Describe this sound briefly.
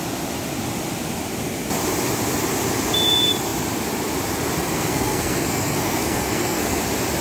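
River in flood rushing white through the arched sluice openings of a weir and down a fast stream channel: a steady rush of turbulent water whose tone shifts abruptly a few times.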